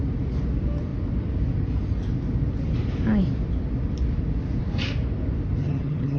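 Steady low background rumble. A brief soft click comes about five seconds in, and a faint short high beep near the end.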